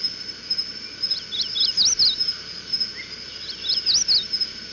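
Outdoor nature ambience: a steady high-pitched insect drone, with a bird singing two short phrases of quick chirps over it, about one and a half seconds in and again about four seconds in.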